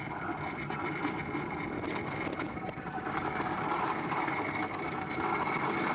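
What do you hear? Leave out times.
ABC Rides tube coaster train rolling along its tubular steel track.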